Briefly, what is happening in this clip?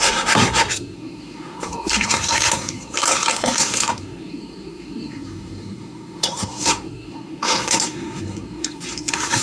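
Kitchen knife sawing through crisp baked lavash rolls on a baking tray: crunchy scraping in a series of bursts with pauses between them.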